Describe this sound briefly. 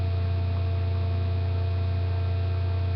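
Steady, unchanging low electrical hum with a few faint higher steady tones over a faint hiss, typical of a webcam's built-in microphone picking up its own circuit noise; no rainfall stands out from it.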